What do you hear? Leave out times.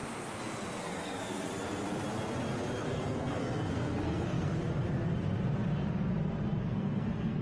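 A Cessna Citation Sovereign+ business jet's twin Pratt & Whitney PW306D turbofans at takeoff power as it climbs out and passes overhead.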